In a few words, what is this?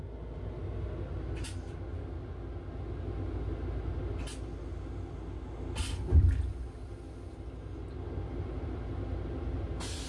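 train car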